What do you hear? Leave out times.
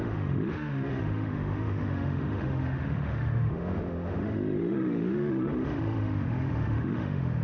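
Motocross dirt bike engine running hard, its pitch rising and falling again and again as the throttle is opened and closed through the track's corners and ruts.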